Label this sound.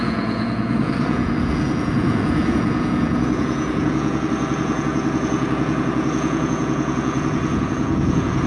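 shunting locomotive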